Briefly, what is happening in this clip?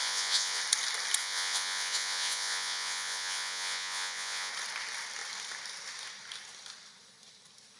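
Audience applauding.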